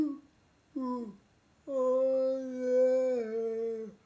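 A man's voice singing unaccompanied: two short notes, then a long held note from about two seconds in that steps down slightly before it ends.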